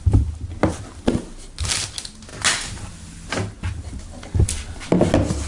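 Hands handling a cardboard box and CD packaging: scattered light knocks and short rustling scrapes.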